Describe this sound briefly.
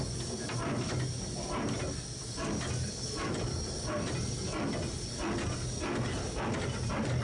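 Southern Railway S15 class 4-6-0 steam locomotive No. 847 heard from its footplate: a steady hiss of steam over a low rumble.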